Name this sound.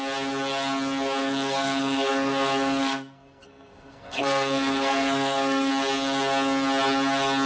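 ship horn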